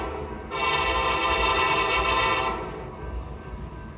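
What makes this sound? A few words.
train horn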